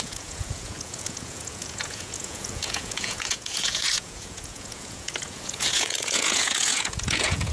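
Deer organ meat cooking in its juices in a pan over wood coals: scattered crackles and pops over a steady sizzle, with two louder bursts of hissing, the longer one near the end.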